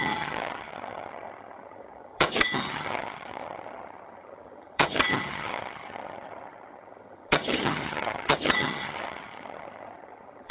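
Six single rifle shots from a Diamondback DB15 AR-15 in 5.56, mostly about two and a half seconds apart, with two close together near the middle. Each shot is followed by a long echoing decay and a short metallic ring.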